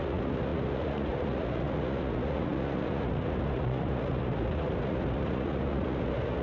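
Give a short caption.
Yamaha YZ250 two-stroke dirt bike engine being ridden hard, its pitch rising and falling with each throttle change, mixed with the engines of other dirt bikes riding close by. Very loud and constant, as picked up by a helmet-mounted camera.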